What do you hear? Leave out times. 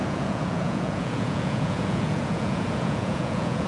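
Ocean surf breaking on a beach: a steady, even rush of waves with a strong low rumble.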